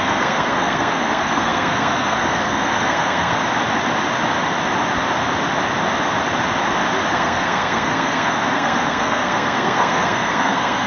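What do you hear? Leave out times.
Waterfall plunging into a rocky pool: a steady, even rush of falling and churning water.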